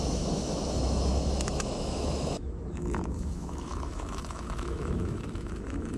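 Wind noise on the microphone, cut off abruptly about two seconds in by water pouring from a kettle into a stainless steel camping cup of instant coffee powder, splashing as the cup fills.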